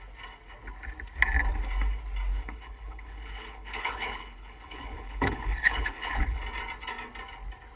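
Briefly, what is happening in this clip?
Water rushing along the hull of a sailboat under way, with wind buffeting the microphone.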